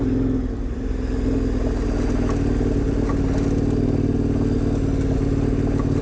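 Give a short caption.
KTM 1090 Adventure R's V-twin engine running as the motorcycle is ridden off. The pitch rises and falls with the throttle.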